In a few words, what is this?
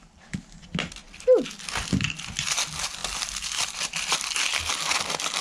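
tissue paper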